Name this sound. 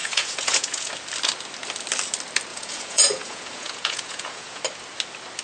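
gel pack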